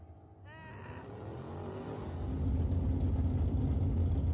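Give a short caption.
Drag-race Chevrolet Vega engine held at high revs through a burnout.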